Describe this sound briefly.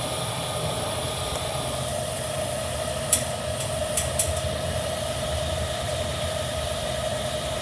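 TIG arc on stainless steel, DC negative at about 52 amps under straight argon from an Everlast PowerTIG 210EXT: a steady hiss with a faint buzzing tone while the star merge piece is welded into a four-into-one header collector.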